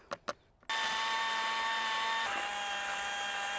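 Cordless drill spinning a mud-mixer paddle through wet concrete mix in a plastic bucket, starting about half a second in with a steady whine. The pitch drops slightly partway through as the paddle works the thick mix.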